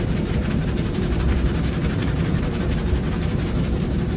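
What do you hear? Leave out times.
Fingers scrubbing thick shampoo lather on a scalp: a fast, steady wet squishing and scratching.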